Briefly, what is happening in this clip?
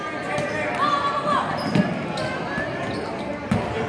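Basketball thudding on a hardwood gym floor.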